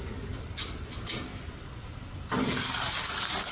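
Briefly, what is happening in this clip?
Two light clicks from the wire fry basket.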